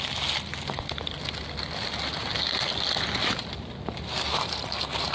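Dry leaf litter and twigs crackling and rustling underfoot and under a hand as a person steps through undergrowth and crouches to the ground, with the loudest crunchy rustle about halfway through.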